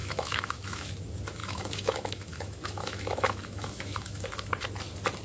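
Wet squelching and squishing as hands squeeze and knead a soaked bar of Medicare White soap in thick lather, in quick irregular squishes over a steady low hum.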